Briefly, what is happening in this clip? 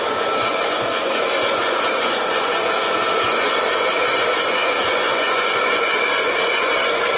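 Gauge 2 model trains running on the layout: a steady whirr of their electric motors and wheels rolling on the track.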